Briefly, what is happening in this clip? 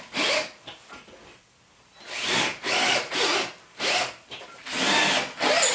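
Cordless drill driving screws through ribbed tin wall panels into the wood framing behind, in many short bursts with brief pauses between.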